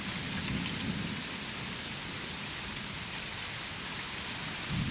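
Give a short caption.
Heavy rain falling steadily, with repeated low rolls of thunder rising and fading.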